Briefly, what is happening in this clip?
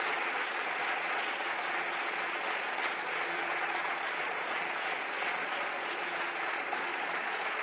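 Many people applauding in a parliamentary chamber: a dense, even clatter of clapping hands that holds at a steady level, the ovation after a deputy's speech.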